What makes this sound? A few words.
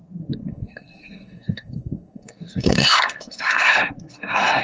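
fishing reel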